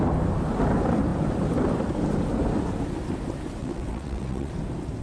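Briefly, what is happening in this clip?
A long rumble of thunder over heavy rain, starting suddenly and slowly fading away.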